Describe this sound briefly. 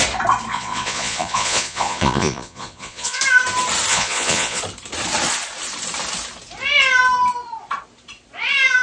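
Domestic cat meowing.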